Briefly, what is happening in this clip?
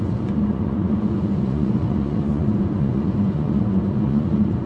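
A car driving at a steady speed: engine and tyre noise on the road make an even drone with a steady low hum.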